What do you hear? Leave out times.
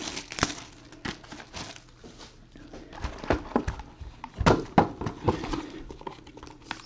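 Trading card hobby box being opened and its foil card packs handled: irregular crinkling and tearing, with a few sharp knocks, busiest in a few stretches.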